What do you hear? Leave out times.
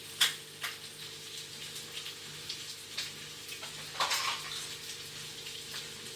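Front-loading washing machine in its wash cycle: water and clothes slosh in the turning drum over a steady motor hum, with scattered sharp clicks and splashes.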